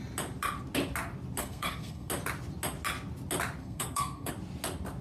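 Table tennis rally: the celluloid ball clicks sharply off the paddles and bounces on the table, about four clicks a second.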